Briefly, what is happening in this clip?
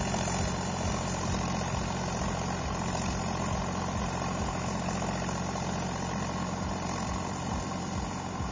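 Sonalika DI 50 RX tractor's three-cylinder diesel engine running steadily as the tractor works through a muddy, waterlogged paddy field, its even low throb fading a little as it moves away.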